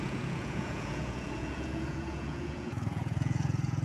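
Small motorcycle and scooter engines passing on a road. A nearer engine's low, pulsing rumble comes in about three seconds in and grows slightly louder.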